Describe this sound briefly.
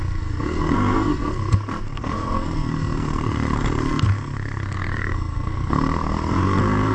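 Dirt bike engine running under way, its revs rising and falling again and again with throttle and gear changes.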